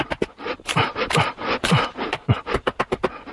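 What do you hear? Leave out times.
Traditional kukri chopping a hard, dead branch: a quick, irregular run of knocks as the blade strikes the wood, with panting from the effort.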